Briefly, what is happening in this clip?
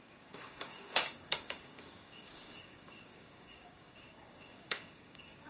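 A few sharp plastic clicks and taps from handling an opened smartphone.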